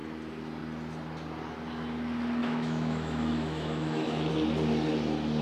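A motor engine running with a steady drone, growing louder about halfway through.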